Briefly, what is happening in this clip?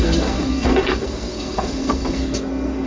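A MAN Lion's City NL253 Hybrid city bus heard from inside the passenger cabin: a steady hum over a low rumble.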